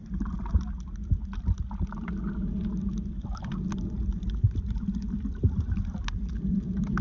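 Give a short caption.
Water heard underwater while snorkeling: a muffled low rumble and gurgling that swells and fades, with faint crackling clicks throughout.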